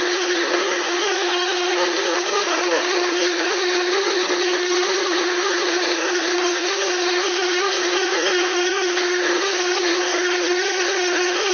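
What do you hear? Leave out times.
Electric stand mixer labelled Ultra running at one steady speed, its twin beaters whisking runny cake batter: a constant motor hum with a single held whine.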